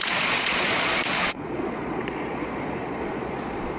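Steady hiss of forest ambience with a few faint clicks, which cuts off suddenly about one and a half seconds in to a quieter, duller background noise.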